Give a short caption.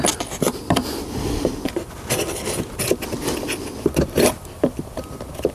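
Metal painter's multi-tool scraping and picking leftover caulk out of a butt joint in LP SmartSide engineered wood siding, making irregular sharp scrapes and clicks.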